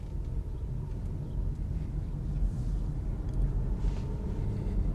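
Road and engine noise heard inside a moving car's cabin: a steady, low-pitched drone.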